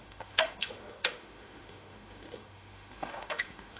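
Close-miked wet mouth sounds of chewing: a few short smacks and clicks, spaced out, over a faint steady hum.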